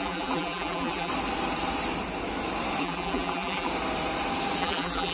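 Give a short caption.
Wall-mounted automatic hand dryer switching on when a hand is held under its sensor and blowing steadily with a rushing of air.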